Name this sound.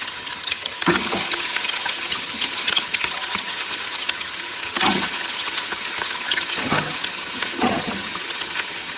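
frying onion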